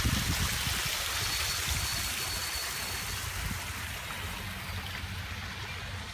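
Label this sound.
waterfall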